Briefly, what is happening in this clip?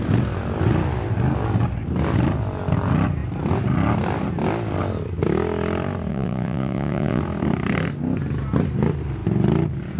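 Race ATV engines revving up and down as the quads climb a rough, rooty trail, with scattered knocks and clatter from the machines.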